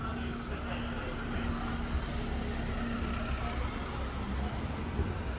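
City street traffic with buses' engines running, a steady low rumble with a hum that stops about three seconds in, and people talking in the background.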